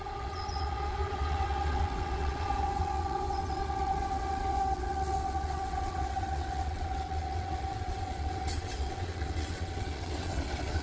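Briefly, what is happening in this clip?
A CN diesel-hauled freight train approaching and passing.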